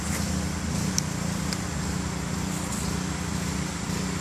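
Pressure washer running steadily, a continuous mechanical drone, with a few faint clicks over it.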